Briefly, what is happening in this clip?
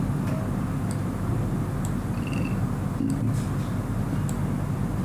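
Steady low hum with a few faint, scattered clicks.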